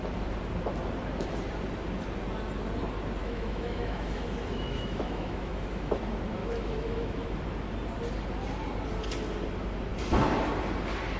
Ambiance Hall - Radio France
Ambiance from the main hall at Radio France, it was friday afternoon
france, hall, radio